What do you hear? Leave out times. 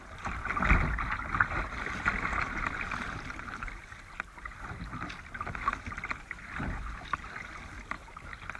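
Kayak paddle strokes dipping and splashing water beside the hull, coming in uneven spells with short lulls between. Now and then there is a low thump on the microphone.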